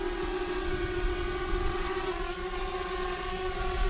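DJI Spark quadcopter drone hovering, its four propellers giving a steady whine of several tones at once, dipping slightly in pitch about two seconds in.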